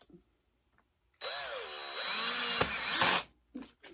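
DeWalt cordless drill boring into the top of a driftwood log for about two seconds, its motor pitch rising and then falling as the trigger is squeezed and eased off. A few light handling clicks come before it.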